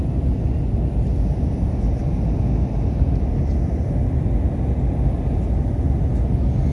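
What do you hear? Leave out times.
Steady low rumble of an airliner's cabin noise, engine and airflow heard from inside the passenger cabin during the approach descent.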